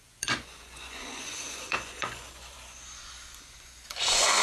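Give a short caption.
A few sharp clicks.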